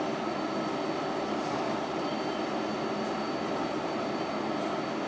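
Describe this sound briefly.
Steady rumble of an R142A subway car's wheels and running gear on the rails, heard from inside the car while it runs through the tunnel and past a station without stopping, with a thin steady high whine over it.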